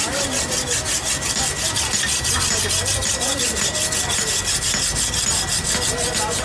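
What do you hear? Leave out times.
Rapid, continuous rasping of a hand tool scraped over a steel blade, stroke after stroke.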